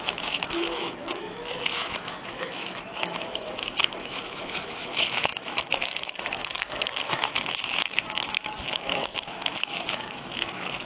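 The wrappers of a Cadbury Dairy Milk Silk chocolate bar, its purple plastic outer wrapper, white inner paper and gold foil, crinkling and rustling as fingers peel them open. The sound is a dense, unbroken run of small crackles.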